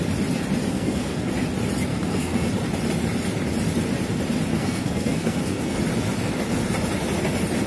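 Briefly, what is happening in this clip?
Freight train hauled by a ZSSK class 131 twin-unit electric locomotive growing louder as it approaches.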